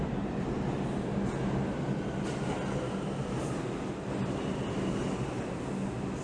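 Subway train pulling into the station along the platform: a loud, steady rumble of steel wheels on rail, with a faint falling squeal and a few short hisses.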